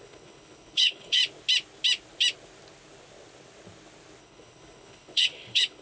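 Male Gunnison's prairie dog giving a mating call, which sounds the same as its alarm call: a run of five short, high calls at about three a second, then after a pause of nearly three seconds, another run of short calls starts near the end. The call is the male's signal before he goes below ground to mate with an estrous female.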